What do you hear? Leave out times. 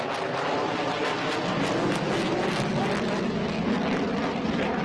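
Single-engine F-35A Lightning II jet fighter, its Pratt & Whitney F135 turbofan running at high power as it manoeuvres overhead. The jet noise is loud and continuous.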